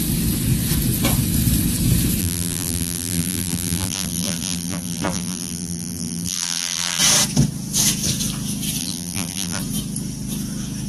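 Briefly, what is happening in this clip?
Gloved hands kneading and shaping bread dough on a floured wooden board: soft, irregular pats, slaps and rubbing.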